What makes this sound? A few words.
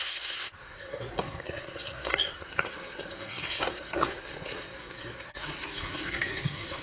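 water tap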